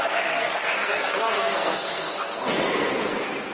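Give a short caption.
Table tennis balls clicking repeatedly off bats and table tops, from this rally and the games at neighbouring tables, with people talking in the background.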